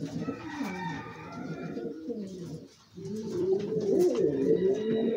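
Domestic pigeons cooing in two long, wavering bouts, with a brief pause about three seconds in.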